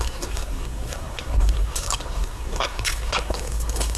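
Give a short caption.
A person biting and chewing food close to the microphone: many short crunching clicks.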